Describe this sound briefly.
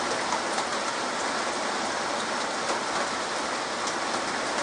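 Heavy summer rain pouring steadily, a dense hiss of drops on leaves and roofs.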